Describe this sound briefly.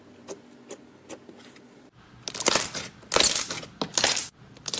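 Hands squeezing and pressing slime.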